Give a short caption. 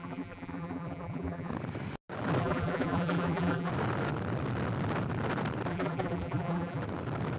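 Steady rush of wind on the microphone of a moving vehicle, mixed with road and engine noise.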